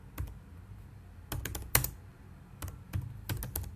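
Computer keyboard being typed on, keys clicking in short irregular bursts as a terminal command is entered.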